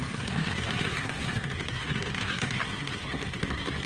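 Sukiyaki broth simmering in an aluminium foil pan over a gas camp stove: a steady bubbling crackle over a low rumble, with a few light clicks near the middle.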